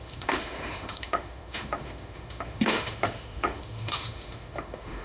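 Irregular light clicks and taps, a few every second, with one louder knock about three seconds in, over a low steady hum.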